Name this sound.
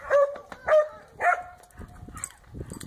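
dog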